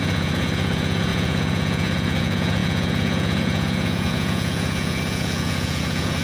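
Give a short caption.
Band sawmill running steadily, its blade ripping a wooden board lengthwise into lumber as the board is pushed through.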